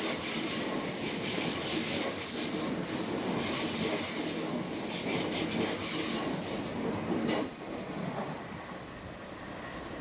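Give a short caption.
A Class 332 Heathrow Express electric multiple unit pulls out of the platform with a low rumble of motors and wheels.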